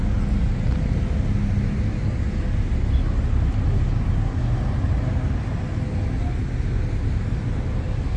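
Steady low hum of road traffic, with no single sound standing out.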